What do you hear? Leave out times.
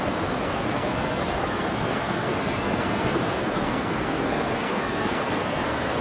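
Tsunami floodwater rushing, a loud steady wash of noise with no breaks.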